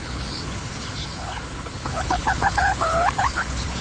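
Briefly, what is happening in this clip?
Chickens clucking in scattered calls.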